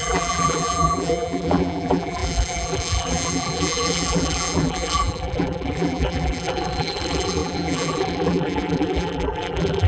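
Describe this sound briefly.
Train running on rails, wheels squealing with a steady high whine over the rumble.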